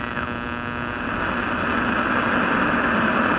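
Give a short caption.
Loud, steady electrical hum and hiss made of many layered steady tones.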